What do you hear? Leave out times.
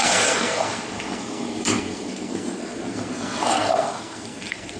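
A spoon or spatula stirring chicken pieces in thick sauce in a metal pan, with a few longer scraping swishes and about six sharp clinks of the utensil against the pan.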